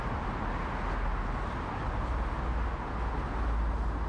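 Steady outdoor street noise: road traffic with a strong low rumble that grows heavier about three and a half seconds in.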